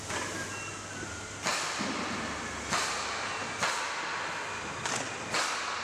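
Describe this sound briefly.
Busy warehouse floor.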